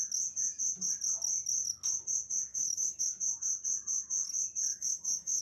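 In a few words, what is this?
cricket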